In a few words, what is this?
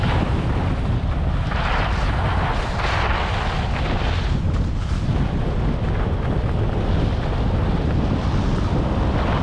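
skis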